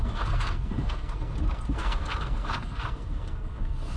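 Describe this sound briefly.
Car driving slowly over a rutted, snow-covered dirt track, heard inside the cabin: a steady low rumble of engine and tyres with irregular knocks and rattles from the body and suspension over the ruts.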